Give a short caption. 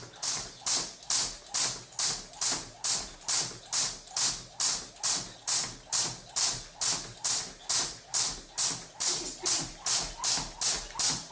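Crossrope jump rope skipped at a slow, steady pace.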